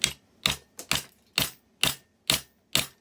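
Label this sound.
hammer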